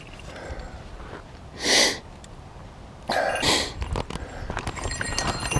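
A man close to the microphone coughing twice, a short cough about two seconds in and a longer one about three and a half seconds in.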